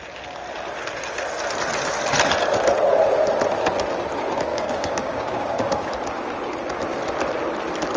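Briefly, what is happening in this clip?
O gauge coarse-scale model train running past close by, its wheels rumbling and clicking on the track.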